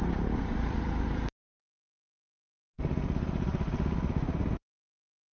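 KTM Duke 390 single-cylinder engine with an Akrapovic exhaust running under way, mixed with wind rush. The sound cuts off abruptly a little over a second in, gives way to dead silence for about a second and a half, returns for about two seconds, then cuts off again.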